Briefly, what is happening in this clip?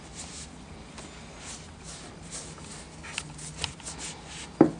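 Bare feet stepping and pressing into a layer of white powder on a hard surface: irregular light thumps and soft scuffs.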